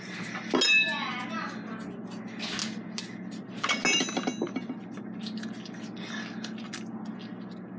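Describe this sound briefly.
Kitchenware clinking as things are handled at a kitchen counter: scattered sharp clicks and knocks.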